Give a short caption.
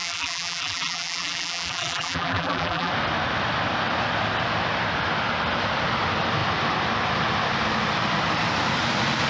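English Electric Lightning's twin Rolls-Royce Avon turbojets running at taxiing power: a loud, steady high whine over a rushing noise.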